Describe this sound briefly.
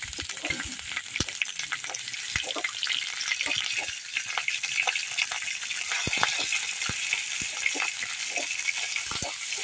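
Pieces of fish frying in hot oil in a metal kadai, sizzling steadily, with a metal ladle scraping and clinking against the pan as they are turned.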